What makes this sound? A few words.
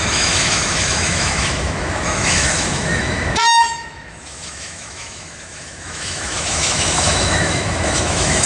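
train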